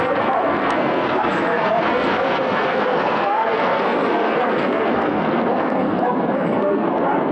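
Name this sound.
jet aircraft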